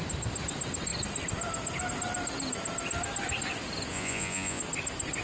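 A rooster crowing faintly for about two seconds, starting about a second in, over scattered bird chirps and an insect's rapid, very high, even ticking.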